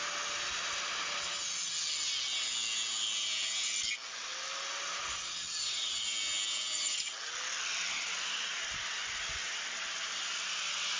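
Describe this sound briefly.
Angle grinder with a cutoff wheel cutting through protruding steel bolts, a continuous high grinding whine.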